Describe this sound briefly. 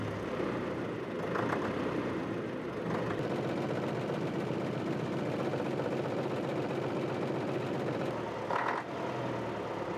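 Gardner 4LK four-cylinder diesel, fitted without a cooling fan in a Land Rover Series IIA, running just after start-up, heard from inside the cab.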